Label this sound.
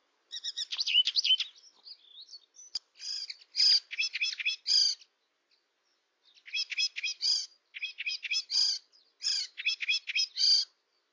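songbird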